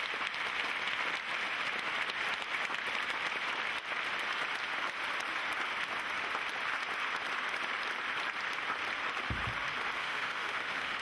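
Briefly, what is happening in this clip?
Large theatre audience applauding steadily, a dense, even clapping that holds throughout.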